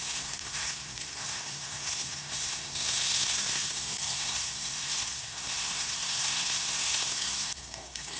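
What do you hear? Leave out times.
Halved, scored eggplants frying in hot oil in a cast-iron skillet.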